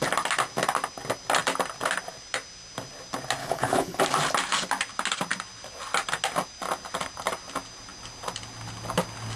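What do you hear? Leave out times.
Dalmatian chewing and crushing a plastic PET bottle: rapid, irregular crackling and crunching of thin plastic.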